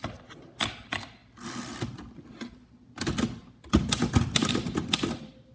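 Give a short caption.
A 1930 Royal Model P portable typewriter being worked: bursts of fast key and typebar clacks, carriage strokes and single knocks.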